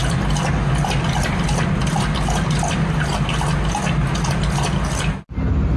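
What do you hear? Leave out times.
Golden retriever lapping water from a bowl.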